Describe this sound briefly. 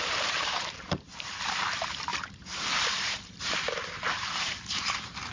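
Water splashing and sloshing as a hand scrubs a plastic toy dump truck in shallow muddy water, in uneven bursts with short breaks.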